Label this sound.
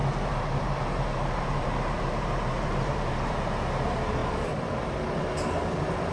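bus engine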